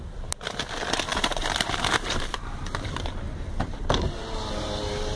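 Car cabin noise while driving slowly on a rain-soaked, flooded highway: a steady low rumble of engine and tyres. About half a second in comes a stretch of crackly hiss from rain and road spray on the car. Over the last two seconds a held, pitched tone rings out.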